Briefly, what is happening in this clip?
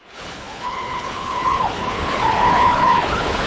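Steady rushing water noise of a waterfall.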